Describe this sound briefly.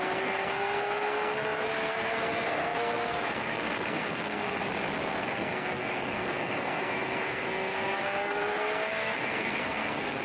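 Triumph Speed Triple's 1050 cc three-cylinder engine running hard at road speed, rising in pitch as it accelerates and falling back between pulls, over a constant rush of wind.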